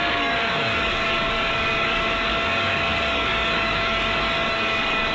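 450-class RC helicopter's motor and rotor heard from a camera mounted on the helicopter: a loud, steady whine made of several held tones over a rushing noise.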